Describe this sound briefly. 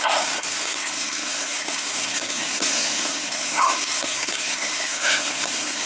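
A person's heavy breathing in a few short breaths while recovering from exercise, with several sharp clicks over a faint steady hiss.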